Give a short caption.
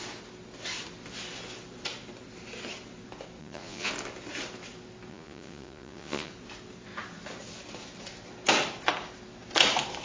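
Hands handling a cardboard advent calendar box: soft rustles and taps.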